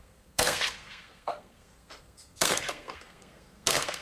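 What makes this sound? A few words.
rifle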